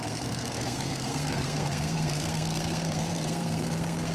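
Light Pro Stock pulling tractor's diesel engine idling, its speed stepping up slightly about a second in and then holding steady.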